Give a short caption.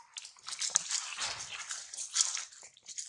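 Dry leaf litter crunching and rustling in irregular bursts, like footsteps moving quickly through dry leaves, with short sharp crackles.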